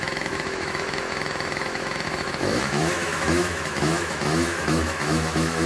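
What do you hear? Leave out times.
Honda Dio 50cc two-stroke scooter engine running on a Stihl MS 180 chainsaw carburetor, revving up and falling back again and again.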